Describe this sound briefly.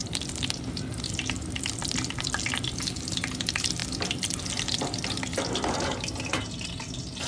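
Thick slices of meat sizzling and crackling in a stainless steel tray inside a rocket stove's oven, with a few sharp clicks of tongs against the tray.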